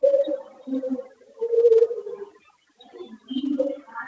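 A pigeon cooing, a series of short low coos picked up faintly by the lecturer's microphone.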